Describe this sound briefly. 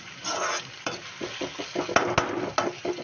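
Chopped vegetables sizzling as they stir-fry in oil in an iron kadhai. A metal spatula scrapes and clicks irregularly against the pan as they are stirred.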